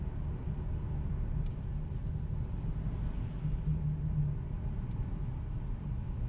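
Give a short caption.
Jaguar XF 2.7-litre V6 diesel driving, heard from inside the cabin: a steady low engine and road rumble, with a faint steady hum that comes and goes.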